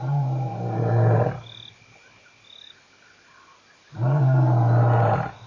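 Male lion roaring out of sight: two long, low calls, each about a second and a half, the second starting about three and a half seconds in.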